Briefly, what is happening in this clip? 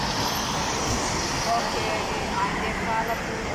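City street traffic: cars and buses moving through a crossing with a steady low rumble of engines and tyres.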